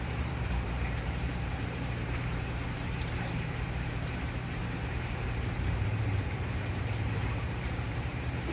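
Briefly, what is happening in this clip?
Steady trickling, splashing water with a low, even hum under it: an aquarium's circulating water and pumps running.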